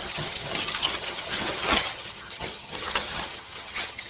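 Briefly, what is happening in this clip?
Thin plastic bag wrapping crinkling and rustling in irregular bursts as hands pull plastic shoe-box panels out of it.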